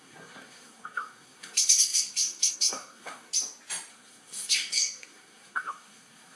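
Pet lovebird giving a rapid series of loud, shrill chirps lasting about three seconds, with a softer short squeak just before and just after.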